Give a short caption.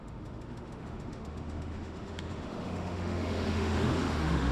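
Lyric Graffiti electric bike picking up speed.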